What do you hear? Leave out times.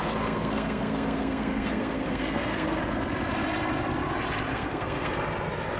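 Firefighting helicopter of the Bell UH-1 Huey type flying past, its two-blade main rotor and turbine engine running steadily, the pitch shifting gently as it moves.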